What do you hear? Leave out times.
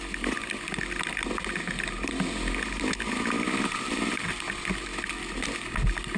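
Yamaha dirt bike engine under race load, revving up and down as the rider works the throttle through a muddy woods trail. Scattered sharp knocks and clatter from the bike over rough ground.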